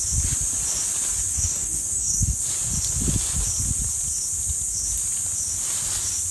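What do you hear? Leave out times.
Steady high-pitched insect chorus.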